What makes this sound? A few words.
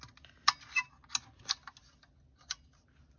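pasta machine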